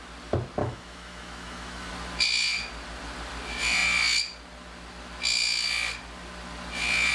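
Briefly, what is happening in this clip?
Bench buffer motor running with a steady low hum while a brass piano pedal is pressed against its rouge-loaded buffing wheel.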